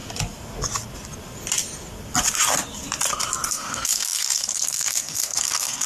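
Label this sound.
booster pack wrapper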